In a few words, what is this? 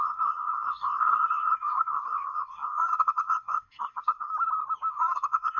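zebra dove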